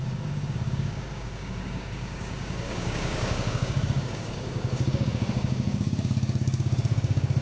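Motorcycle engine idling close by with a steady, fast low putter; another motorcycle passes about two and a half to three and a half seconds in, adding a brief swelling hiss.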